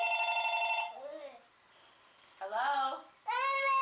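A toddler's high voice: one long, steady held note in the first second, then two short rising calls near the end.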